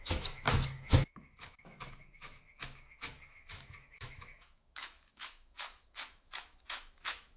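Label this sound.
knife chopping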